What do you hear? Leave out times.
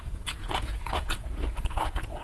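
A person chewing and crunching a mouthful of food close to the microphone, with many sharp crunches and wet mouth clicks.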